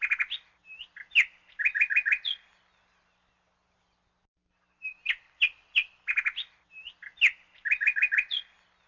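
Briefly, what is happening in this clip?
A bird singing.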